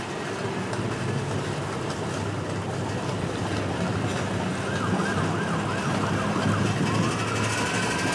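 Fire apparatus siren: a fast warbling yelp about four and a half seconds in, then a wail that rises about six and a half seconds in and holds high near the end, over the steady low running of vehicle engines.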